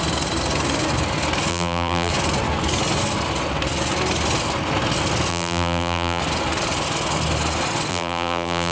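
Small motorbike engine running with a steady rough buzz, fading out near the end.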